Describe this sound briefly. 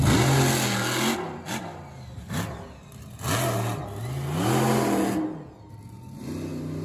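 Monster truck engine revving hard again and again.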